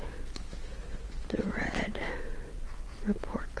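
Soft whispering with a few light clicks, as a felt-tip highlighter marker is worked over a lined paper list.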